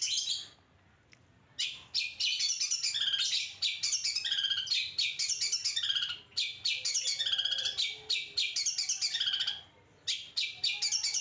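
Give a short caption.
Caged long-tailed shrike (cendet) singing loudly and almost without break: a rapid stream of chirps and chatter in which it mimics Eurasian tree sparrow calls.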